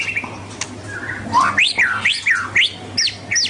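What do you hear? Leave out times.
White-rumped shama (murai batu) singing on and on: loud whistled phrases that glide up and down, broken by rapid trills and quick runs of clicking notes.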